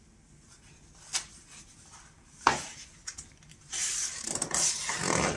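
Hand turning a page of a hardcover picture book: a couple of light taps and clicks from handling the book, then the paper page rustling and swishing over for about two seconds, starting about three and a half seconds in.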